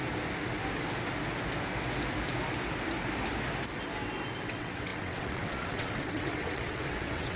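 Rain falling steadily, with scattered sharp ticks of drops striking close by.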